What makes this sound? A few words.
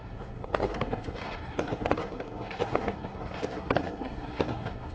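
fireworks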